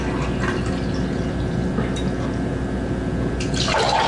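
Water poured from a glass pitcher into a 16-ounce drinking glass: a faint trickle that turns into a louder, splashing pour near the end.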